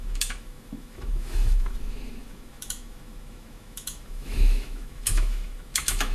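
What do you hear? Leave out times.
Computer keyboard keystrokes and clicks, about a dozen sharp taps at an irregular pace over a low hum.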